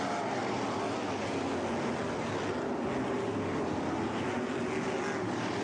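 A pack of winged sprint cars' V8 engines running hard together as they race around a dirt oval. The sound is continuous and steady in level, with several engine pitches overlapping and rising and falling as the cars go through the turns.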